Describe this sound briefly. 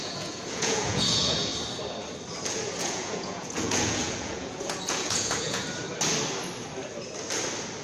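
Squash rally: the ball cracks off rackets and thuds against the court walls at irregular intervals, ringing in a large hall, over steady background chatter.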